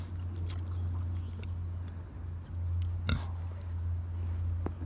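A pig chewing at a hand held to its snout: scattered small crunching clicks, one louder about three seconds in, over a steady low hum.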